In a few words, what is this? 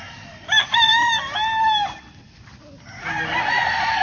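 rooster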